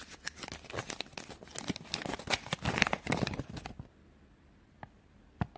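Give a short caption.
Paper crinkling as a small folded Kinder Joy toy leaflet is unfolded.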